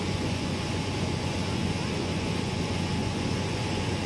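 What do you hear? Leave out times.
A ferry's engines droning steadily at cruising speed, with the rushing of water from its wake.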